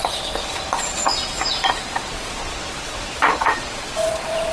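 Wooden spatula knocking and scraping against a bowl and a stainless steel Instant Pot inner pot as diced onion goes into the oil, a few light taps with two sharper knocks about three and a half seconds in.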